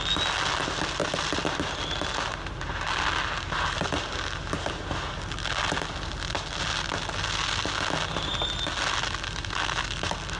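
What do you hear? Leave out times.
Stored consumer fireworks exploding in a burning fireworks store: a continuous barrage of bangs and crackling.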